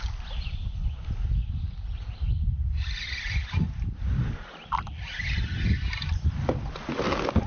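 A hooked bass splashing at the surface as it is reeled in toward a kayak, over a steady low rumble on the microphone, with a few sharp clicks in the second half.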